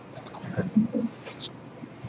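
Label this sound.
computer keyboard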